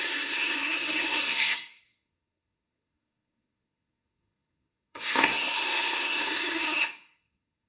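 Electric retract units of an RC model plane's retractable landing gear whining as they fold the wheels up, then again about three seconds later as they lower them. Each run is a steady motor whine lasting about two seconds.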